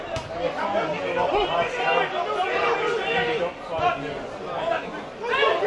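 Overlapping voices of several people talking and calling out at once: spectators chattering beside the pitch.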